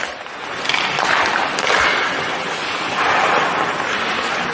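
Ice hockey rink sound during play: a steady hiss with two sharp clicks, about a second and two seconds in.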